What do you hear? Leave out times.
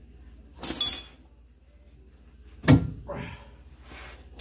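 Metal tools clinking and clanking against the truck's underside while working on the upstream oxygen sensor.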